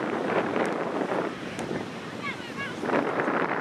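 Wind buffeting an outdoor camera microphone over a background of voices from spectators and players on the pitch, with a few short high chirps about two and a half seconds in.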